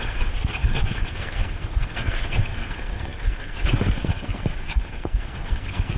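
Mountain bike rattling over a rough, rocky dirt trail: the tyres crunch over loose rock and the bike gives irregular knocks and clacks, with a sharp knock about a second in and a cluster of them about three and a half seconds in.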